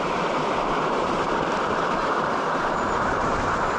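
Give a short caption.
Steady rush of fast river current running through a riffle.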